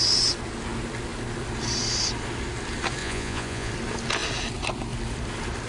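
Burrowing owls giving two raspy hissing calls, each about half a second long and about two seconds apart, over a steady low rumble. A sharp click comes a little over four seconds in.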